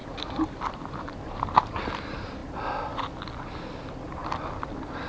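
Dry leaves and loose stones crunching underfoot in irregular, quiet steps, with a couple of sharper crunches about two seconds in and near the end.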